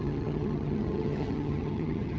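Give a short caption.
Electric suburban train in an underground station.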